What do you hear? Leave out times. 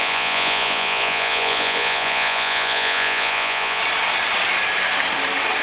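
Two HO-scale Tenshodo EF15 electric locomotive models running double-headed: the motors and gearing give a steady whirring with a faint wavering hum, over the rolling of metal wheels on the rails.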